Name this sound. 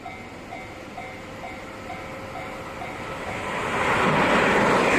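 train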